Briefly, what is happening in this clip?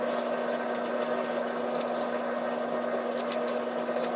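Steady low hum with one fixed tone, with light scattered clicks and ticks from fitting the processor into the motherboard's CPU socket.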